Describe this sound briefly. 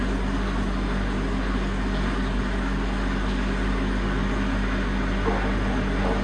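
Washing machine running with a steady low hum.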